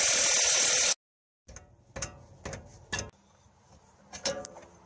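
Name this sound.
impact driver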